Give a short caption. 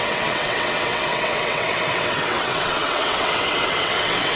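Ryobi cordless leaf blower running steadily with a motor whine, blowing air into the intake of a model L-39 jet to cool its turbine after shutdown.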